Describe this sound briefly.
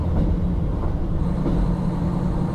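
Running noise inside a KiHa 40 1700-series diesel railcar under way: the steady low drone of its diesel engine and the running gear on the rails.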